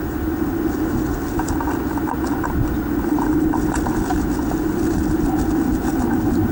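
A great tit shifting about inside a wooden nest box: a few light scratches and taps against the wood, the sharpest about two and three and a half seconds in, over a steady low hum.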